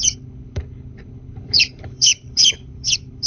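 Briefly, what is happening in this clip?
A downy chick peeping from a cardboard box.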